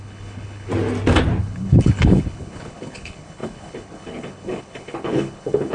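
An interior door opened with a clatter and two heavy thumps, followed by fainter knocks of footsteps on a carpeted hallway floor.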